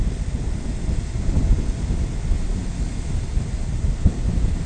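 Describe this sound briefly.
Wind buffeting the microphone on a moving motorcycle: a steady, gusty low rumble, with the motorcycle's running and road noise beneath it.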